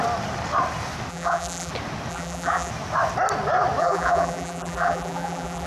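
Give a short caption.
Young German Shepherd giving short, high yips and barks over and over at irregular intervals while heeling.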